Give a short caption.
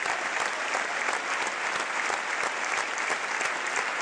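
Football stadium crowd applauding, a dense, steady clatter of clapping that holds unbroken throughout.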